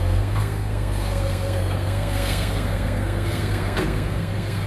Sec., Zhongyang N. Rd., Beitou Dist., Taipei City - Road Construction
Beitou District, Taipei City, Taiwan, 12 November, 13:37